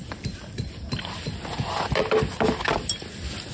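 A few short knocks and clicks of objects being handled on a camp table, bunched together in the second half, with one sharp click about three seconds in.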